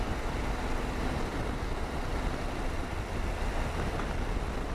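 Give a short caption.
Motorcycle ridden at road speed in strong wind: a steady, loud rush of wind over the microphone with the engine running underneath.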